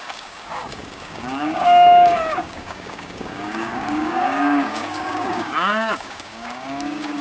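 Steers mooing: a loud call about one and a half seconds in, then several overlapping calls through the rest.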